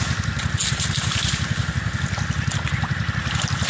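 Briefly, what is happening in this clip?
Muddy shallow water splashing and sloshing, with wet water hyacinth being pulled and rustled, as hands work through the mud by hand. A steady low engine-like drone runs underneath.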